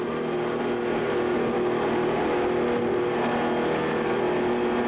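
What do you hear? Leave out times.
Outboard motor of a small open boat running steadily under way at speed, with a steady rush of wind and water noise.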